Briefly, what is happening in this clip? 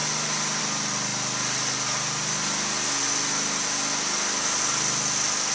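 Walk-behind high-speed floor burnisher running steadily: its small engine hums with a drone that wavers slightly, and its spinning pad hisses over the tile floor.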